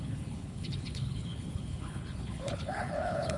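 A rooster crowing once, starting about two seconds in and ending on a long held note, over a steady low background rumble.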